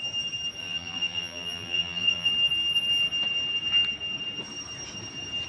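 A steady high-pitched whine with a fainter, higher overtone above it, over a background of outdoor noise with a faint knock about four seconds in.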